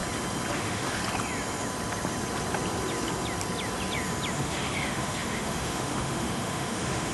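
A dog swimming in a pond, with faint water splashing under a steady hiss. Groups of short, high chirps that fall in pitch come about a second in and again from about three to five and a half seconds in.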